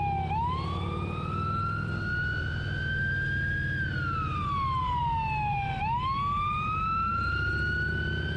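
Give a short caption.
Wailing emergency-vehicle siren.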